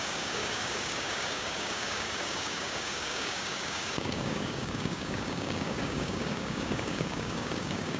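Hailstorm with heavy rain pouring down: an even, steady hiss of falling hail and rain. About three and a half seconds in it changes to a denser, deeper patter of hail and rain beating on pavement.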